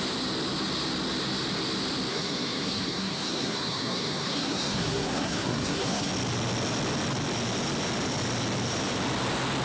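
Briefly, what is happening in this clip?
Turboprop engines of a C-130 transport running on the ground: a steady drone with layered engine tones.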